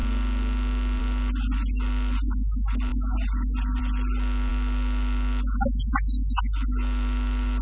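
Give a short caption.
Steady low electrical mains hum, with faint held tones above it.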